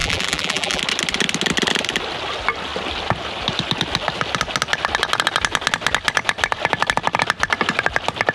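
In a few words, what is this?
wooden baton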